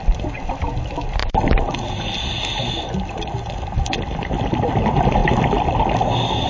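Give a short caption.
Scuba diver breathing through a regulator underwater.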